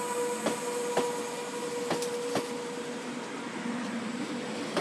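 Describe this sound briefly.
SBB ICN tilting electric train (RABDe 500) rolling past along the platform, its wheels clicking over the rail joints.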